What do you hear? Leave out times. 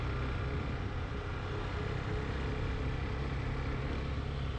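A Yamaha motorcycle's engine runs at a steady cruising pitch while the bike is ridden, under steady wind and road rush.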